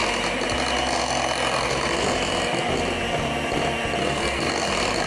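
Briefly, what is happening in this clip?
Electric hand mixer running with its beaters in cake batter in a ceramic bowl.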